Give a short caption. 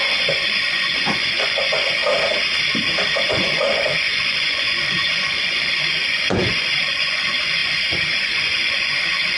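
Plastic toy-kitchen faucet handle being turned back and forth, giving small runs of light clicks and taps.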